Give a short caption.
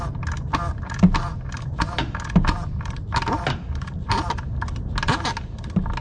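Ratchet wrench clicking as the oil filter housing cap is tightened with a cap socket on an extension.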